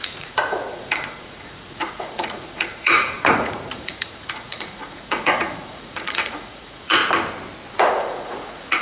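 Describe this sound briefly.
Socket ratchet tightening bell-housing bolts into an engine, clicking in short irregular runs, mixed with scattered knocks of metal tools being handled.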